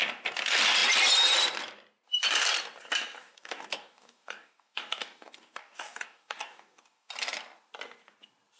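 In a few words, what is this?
plastic bricks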